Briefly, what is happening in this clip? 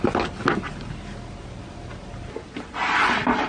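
A clear plastic food container and plastic-wrapped sandwiches being handled and packed: scattered clicks and knocks of plastic with crinkling of wrap.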